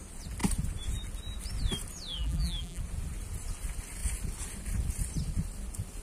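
A few faint, dull knocks of a hoe blade striking soil, the sharpest about half a second in. Between about a half and two and a half seconds in, a bird gives several short chirps that fall in pitch.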